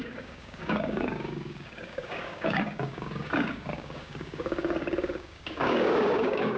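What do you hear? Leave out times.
A lion roaring again and again, one roar after another with short gaps between them.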